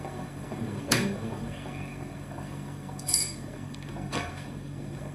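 Small metal instruments clinking, three sharp clinks over a steady low hum.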